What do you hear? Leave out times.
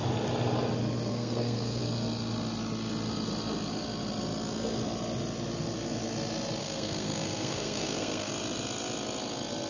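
Miniature live-steam traction engine running under steam as it drives along, a steady fast mechanical whirr from its little engine and gearing that wavers slightly in pitch.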